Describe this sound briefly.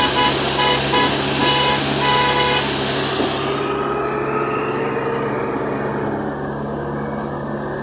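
Engine of an open jeep-type vehicle running along a rough road, its pitch rising and falling.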